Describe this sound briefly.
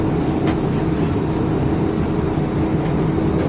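Diesel railcar engine idling steadily with a held drone while the train stands in the station, heard from inside the driver's cab.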